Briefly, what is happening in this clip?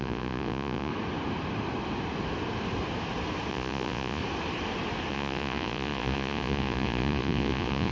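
Ocean surf breaking and washing in around a wader.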